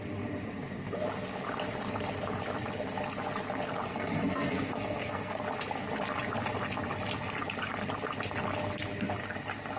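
Meat, potato and carrot stew boiling in a stainless steel pot, bubbling steadily with many small pops. About four and a half seconds in there is a louder knock as the glass lid comes off, and a wooden spoon then stirs through the stew.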